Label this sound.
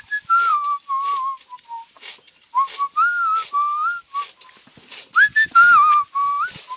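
whistling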